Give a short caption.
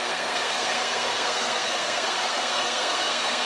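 Magnetic drill press motor running steadily with a high whine while drilling into a steel beam.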